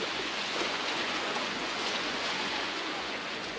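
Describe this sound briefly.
Baltic Sea surf breaking and washing onto a sandy beach: a steady rush of wave noise.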